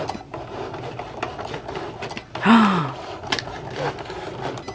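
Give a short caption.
Cricut Explore cutting machine's motors whirring in short stop-start runs with clicks as it feeds and cuts a sheet of Smart Iron-On vinyl loaded without a mat.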